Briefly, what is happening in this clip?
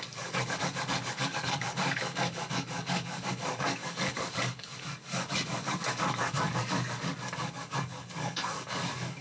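Plastic film crackling and clicking as an adhesive transfer sheet is handled and peeled.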